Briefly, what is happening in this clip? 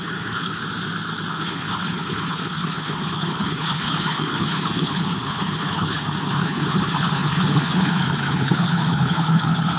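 Tow plane's piston engine running.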